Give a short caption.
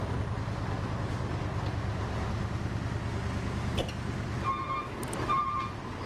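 Heavy dump trucks' diesel engines running under load as they pull through deep mud.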